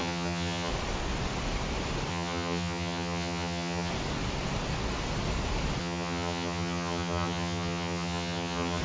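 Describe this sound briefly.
Mountain stream rushing over boulders and small waterfalls: a loud, steady, unbroken wash of water.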